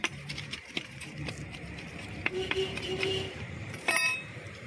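A small hand tool digging and scraping through hardened potting soil in a terracotta pot, making repeated clicks and scratches as the top few inches of soil are loosened. About four seconds in, a short, loud high-pitched tone stands out as the loudest sound.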